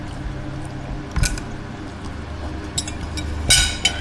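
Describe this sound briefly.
Metal cutlery clinking on a ceramic plate.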